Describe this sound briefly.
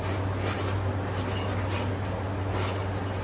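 Scattered faint clicks and light clinks of small hard objects being handled, over a steady low hum.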